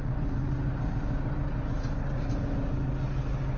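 Tractor engine running at a steady pitch, heard from inside the cab as a constant drone, with a couple of faint ticks about one and a half seconds in.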